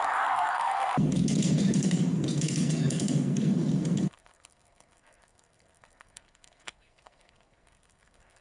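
A tree stump being winched over by a hand rope puller, its roots tearing out of the soil with a dense run of crackling and clicking. About four seconds in it stops abruptly, leaving near quiet with a few faint ticks.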